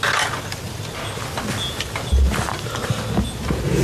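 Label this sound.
chicken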